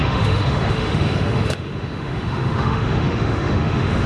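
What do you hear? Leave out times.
Steady street traffic noise from a busy road full of motorbikes.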